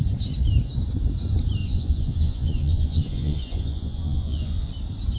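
Birds chirping in short repeated calls over a low, uneven wind rumble, with a quick trill about two and a half seconds in.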